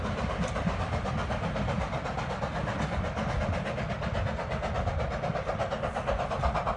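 Steam locomotive AC16 221A, a 2-8-0, working hard as it hauls its train away: a rapid, even run of exhaust chuffs, several a second.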